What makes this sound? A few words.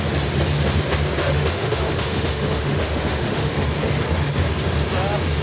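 freight train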